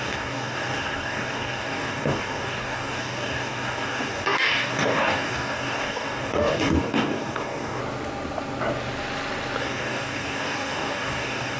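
A wooden spatula stirring shredded cabbage in a large stainless steel frying pan, giving a few sharp knocks against the pan, the loudest about four and a half seconds in and a quick run of them about six and a half seconds in. A steady low hum sits underneath.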